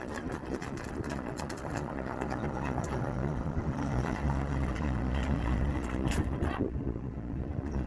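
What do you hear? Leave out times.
Sany SY75C excavator's diesel engine running as the machine swings and travels on its steel three-bar track pads, with a steady low drone and a dense rattle and clank of the tracks.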